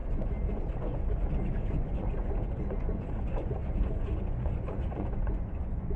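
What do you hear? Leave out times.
Steady wind rumbling and buffeting on the microphone, with an outdoor hubbub of passers-by's voices underneath.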